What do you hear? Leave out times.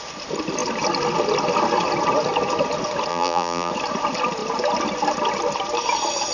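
Scuba diver breathing through an open-circuit regulator.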